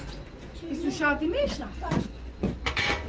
Kotayk, Arménie - Sharing yogurt in the yurt
While walking near the volcanoes, some farmers went to see us and said : come into the tent during a few minutes. They are extremely poor, but welcomed us, and gave a very strong yogurt called tan, and the coffee called sourj. This recording is the time we spent in the tent. It's the simple sound of their life in mountains.